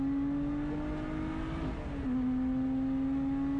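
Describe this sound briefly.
Lotus Exige's supercharged V6 under hard acceleration, heard from inside the cabin.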